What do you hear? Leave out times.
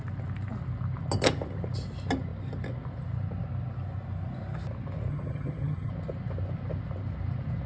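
Small lidded aluminium pot boiling on a stove: a steady low rumble of bubbling water under a glass lid. There are a few light taps and clicks.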